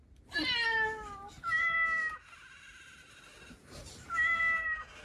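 metaCat robotic cat playing recorded cat meows through its speaker: three meows, the first falling in pitch about half a second in, the next right after it, and a similar one near the end.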